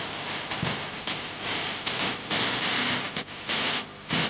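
A banana being sliced by hand with a small knife, the slices dropping onto a steel plate: scattered light clicks and taps, about five, at irregular intervals over low room noise.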